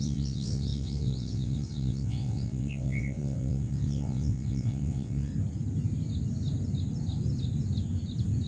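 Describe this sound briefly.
Small birds chirping in quick runs over a steady low outdoor rumble.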